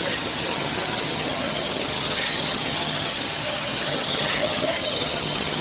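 Steady, even rushing hiss of aviary background noise, with faint short high chirps now and then.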